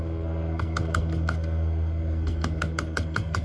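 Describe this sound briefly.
A run of light, sharp metallic clicks and taps as a wrench works the brass hose fittings of an HVAC manifold gauge set. The connections are loose and letting the vacuum leak down.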